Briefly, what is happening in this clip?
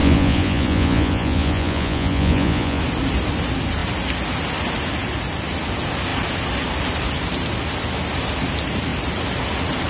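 Heavy unseasonal rain pouring steadily onto a waterlogged field.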